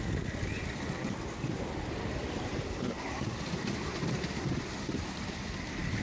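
Miniature railway train running past: engine noise with a run of irregular low knocks from the wheels on the track.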